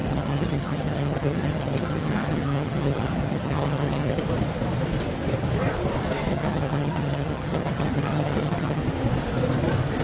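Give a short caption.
Indistinct background chatter of many people in a large hall, steady throughout, with scattered faint light clicks.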